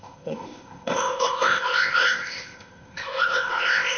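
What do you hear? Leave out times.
Hearty laughter in several bouts with short breaks between them.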